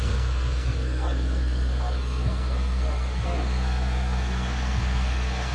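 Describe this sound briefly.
Steady low mechanical drone of an idling engine that does not change in pitch, with voices in the background.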